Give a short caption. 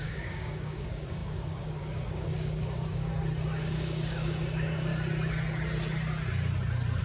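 Outdoor ambience.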